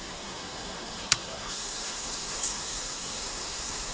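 Steady hiss of running river water over small falls, with one sharp click about a second in.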